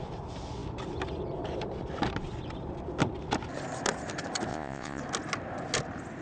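Irregular sharp clicks and knocks of screws, tools and plastic interior trim being handled as a car's glove box area is put back together, over a steady low background noise.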